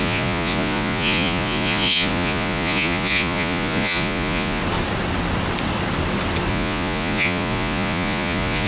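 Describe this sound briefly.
A sheet of origami paper being folded and creased by hand.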